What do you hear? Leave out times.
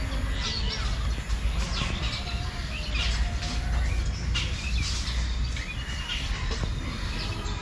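Birds chirping repeatedly in short calls, over a low steady rumble.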